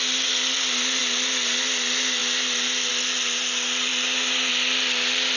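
A Cummins turbo-diesel in a Dodge Ram pulling truck runs at full throttle under the load of a weight-transfer sled. It holds a steady high-revving drone at a constant pitch, with a loud hiss of exhaust and turbo over it.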